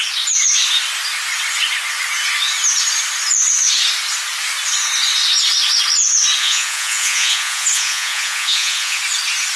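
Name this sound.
birds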